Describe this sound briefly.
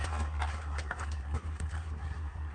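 Boiling water splashing and sloshing in a large scalding pot as a hairy piece of goat is dipped and rubbed in it to loosen the hair, with many small splashes and crackles. A steady low rumble sits underneath.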